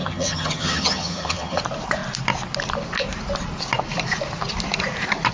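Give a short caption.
Baby macaque lapping and slurping from a small plastic cup of milk.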